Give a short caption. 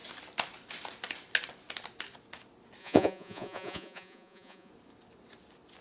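A deck of tarot cards shuffled by hand, the cards slapping together in quick clicks.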